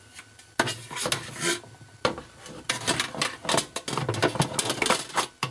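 Plastic filter of a Miele dishwasher being handled in the sump of its stainless-steel tub. A run of scrapes, clicks and rattles starts about half a second in and stops just before the end.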